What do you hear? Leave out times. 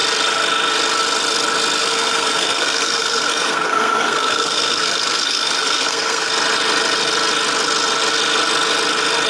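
Scroll saw running steadily, its fine 2/0 blade moving up and down as it cuts through a stack of three layers of 1/8-inch plywood.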